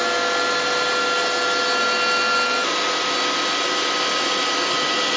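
CNC router spindle running steadily with its dust extraction while a 1/8-inch ball-nose conical bit carves a wooden nameplate: a constant whine of several tones over a hiss. The tone changes slightly about halfway through.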